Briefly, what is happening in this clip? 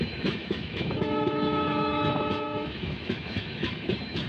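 Passenger coaches running at speed, heard from an open coach doorway: steady wheel-and-rail running noise with rapid clicks over the track and rushing air.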